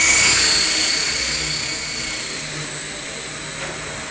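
Esky Belt CPX electric RC helicopter flying, its motor and rotor blades giving a steady high-pitched whine over a rushing hiss; it grows quieter after about a second.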